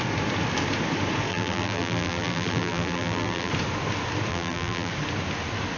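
A model freight train's cars rolling along the track: a steady low rolling rumble with light, irregular clicks.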